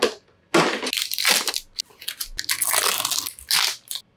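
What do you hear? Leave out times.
Clear plastic protective wrap being torn and crinkled off a new bicycle frame in four quick noisy bursts.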